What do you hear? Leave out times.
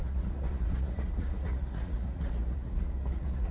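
Loaded container wagons of a freight train rolling past close by: a loud, steady rumble of steel wheels on rail, with irregular clicks of the wheels over the rail joints.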